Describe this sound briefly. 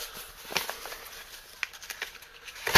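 A folded paper instruction leaflet being unfolded by hand: faint paper crackles.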